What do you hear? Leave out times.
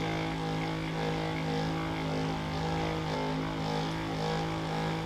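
Handheld percussion massage gun running at a steady speed, its motor humming at a constant pitch while it works on the lower-back muscles.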